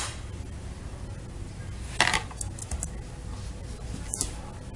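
A few short clicks of computer keys and mouse buttons while code is being edited: one at the start, a cluster just after two seconds, and another pair a little past four seconds, over a low steady hum.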